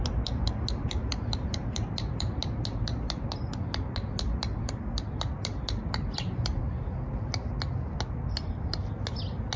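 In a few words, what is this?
rabbit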